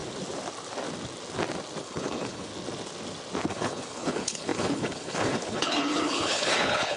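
Thick ash gourd halwa bubbling and sizzling in ghee in a wide brass pan, with the scrape of a spoon and then a long spatula stirring through it; the stirring gets louder near the end.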